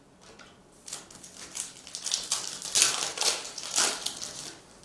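Foil wrapper of a Topps Chrome trading card pack crinkling as it is handled and torn open, in a run of irregular crackles.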